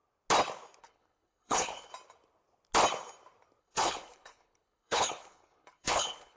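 Six 9 mm pistol shots fired about a second apart at an even pace. Each is followed by a faint metallic ping from steel targets being hit.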